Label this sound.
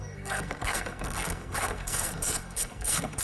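ratchet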